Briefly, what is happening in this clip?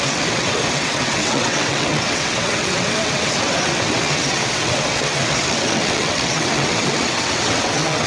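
Automatic eyedrop bottle packing line running: a steady machine noise from the conveyor and bottle-feeding equipment, with a low steady hum underneath.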